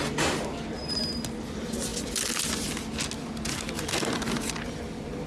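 A paper receipt crinkling as it is picked up and handled, in a few short bursts of rustling over a steady low background hum.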